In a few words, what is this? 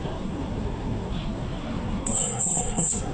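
bird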